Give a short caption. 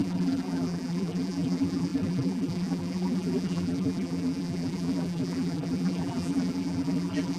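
Steady cabin rumble of an Airbus A380 on its takeoff roll, heard inside the cabin: engine and airflow noise.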